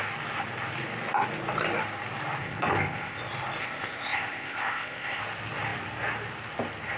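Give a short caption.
Spatula stirring and mashing boiled potato in a nonstick pan over low heat, with a faint steady sizzle underneath.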